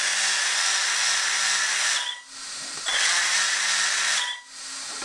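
The brushless motors of a 3D-printed RC car power unit running through their 3D-printed 5:1 reduction gears, a steady hissing whir with a low hum under it. It cuts back twice, each time for under a second, and spins back up.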